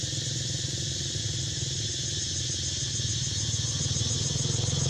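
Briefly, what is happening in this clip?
A steady low motor-like hum runs under a constant high-pitched insect drone.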